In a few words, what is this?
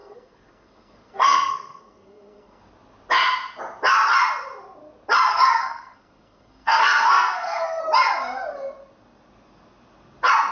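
dog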